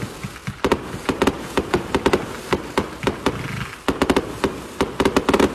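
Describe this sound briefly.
Multi-shot consumer fireworks cake firing.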